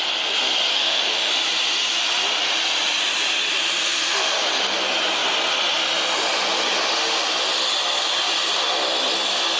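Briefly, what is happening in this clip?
North American Rockwell OV-10 Bronco's twin turboprop engines running as it taxis: a steady loud high whine over propeller noise, drifting slightly in pitch as it goes by.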